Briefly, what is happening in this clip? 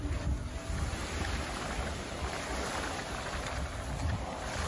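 Wind buffeting the microphone in gusts, over small waves washing onto a sandy shore.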